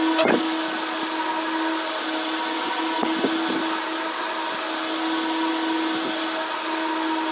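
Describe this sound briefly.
A steady motor hum, with one constant low tone and a light hiss, holding even throughout.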